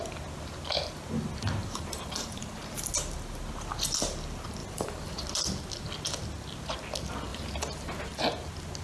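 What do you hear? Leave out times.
A child eating instant ramen noodles and small sausages: irregular, close-up wet chewing and mouth smacks with short noodle slurps.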